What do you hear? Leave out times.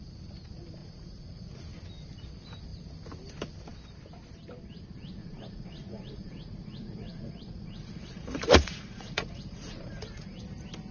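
Steady high-pitched insect buzzing with scattered short bird chirps.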